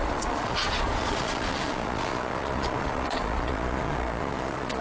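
Antique HAC German wall clock ticking as its pendulum swings: scattered short ticks, one sharper than the rest about three seconds in, over a steady background hiss.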